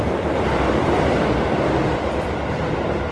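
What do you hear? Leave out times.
Keisei 3400 series subway train heard from inside the car, slowing to a stop at a station: the traction motor and gear whine falls steadily in pitch under the rumble of wheels on rail.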